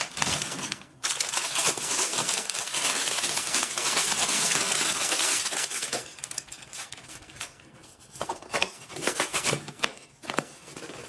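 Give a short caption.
Close-up handling sounds of cleaning and restocking: irregular taps, clicks and crinkles of cardboard and paper.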